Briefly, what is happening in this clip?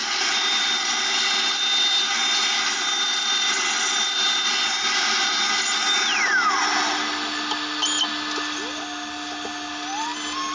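Small CNC router running.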